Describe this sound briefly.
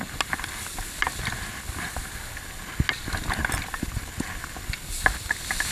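Tall grass stalks brushing and knocking against a camera carried low through them: irregular light clicks and rustling, a few sharper knocks, over a low wind rumble on the microphone.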